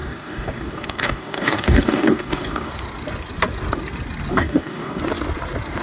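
Knocks and thumps as a large grouper is pushed and turned on a small boat's deck, the heaviest thump about two seconds in, over a low rumble of wind and water.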